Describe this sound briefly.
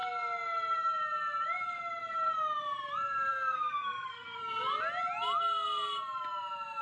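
Several police vehicle sirens sound together. One holds a steady high tone while others wail in repeated quick rises and slow falls, out of step with each other.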